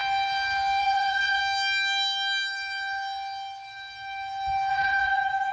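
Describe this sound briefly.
Federal Signal 2001-130 electromechanical outdoor warning siren sounding a tornado warning, holding one steady pitch. Its loudness swells and fades as the rotating horn sweeps past.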